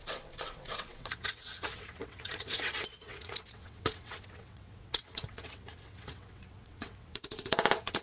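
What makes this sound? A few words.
shotgun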